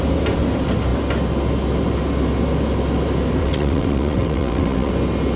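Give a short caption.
Front-loader garbage truck's diesel engine running steadily to drive the hydraulic lift arms as the forks swing up over the cab and come back down. A few sharp metal clanks.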